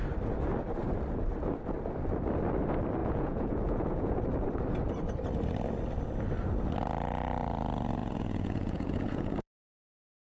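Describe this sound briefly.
Motorcycle riding off and running along the road, its engine under heavy wind rush on the microphone.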